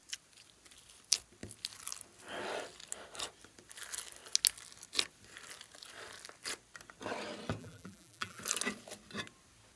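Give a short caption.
Hands squishing, folding and pressing glossy slime mixed with beads and chunky add-ins in a glass dish. Irregular sticky clicks, pops and crunching.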